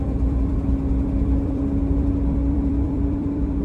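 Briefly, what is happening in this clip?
Volvo B7TL double-decker bus under way, heard from the upper deck.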